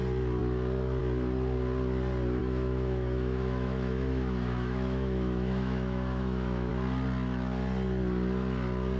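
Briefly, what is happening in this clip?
ATV engine running hard under load while churning through deep mud.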